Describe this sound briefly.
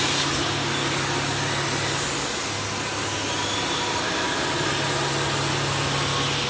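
Steady hiss and crackle of electric arc welding on the steel hull plate.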